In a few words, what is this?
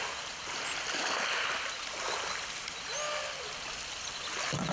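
sea waves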